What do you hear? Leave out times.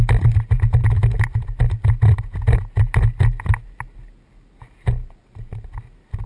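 Downhill mountain bike rattling and clattering over a rough dirt trail, heard through a helmet-mounted camera with a heavy rumble of wind and jolts on the microphone.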